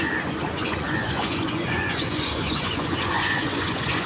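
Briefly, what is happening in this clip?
Muddy paddy water sloshing and splashing as people wade through it and drag rice-seedling bundles, with short animal calls repeating in the background.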